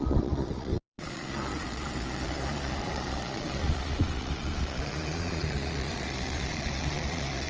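A steady low mechanical hum over a faint wash of noise, starting after a brief dropout about half a second in; its pitch steps up slightly about four and a half seconds in.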